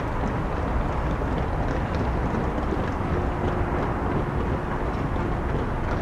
Soundscapes > Urban
46. PKO Half-Marathon, Szczecin, 31.08.2025
A recording of runners, running their half-marathon under our windows
ambience, marathon, people, shoes, town, cheering